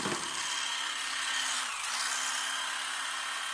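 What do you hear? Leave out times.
Hitachi 12V cordless impact driver running free with no load, a steady motor whine that drops out and picks up again a few times as the trigger is eased and squeezed. The variable-speed trigger works smoothly.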